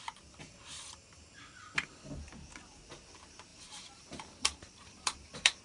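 Sharp, irregular plastic clicks and taps from a DJI Mini 2 drone being handled, its plastic body and folding arms knocking and snapping, with the loudest clicks in the second half. A brief rustle comes about half a second in.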